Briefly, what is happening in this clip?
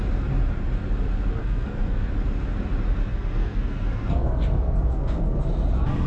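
Road and engine noise from inside a moving vehicle: a steady low rumble.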